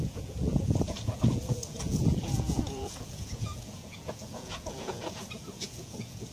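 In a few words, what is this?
chicken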